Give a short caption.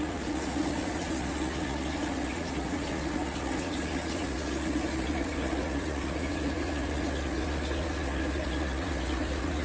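Aquarium filtration running: a steady wash of moving water over a constant low hum.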